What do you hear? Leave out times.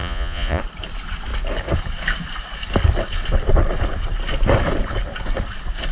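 Wind and water noise aboard a small outrigger boat at sea, over a steady low rumble.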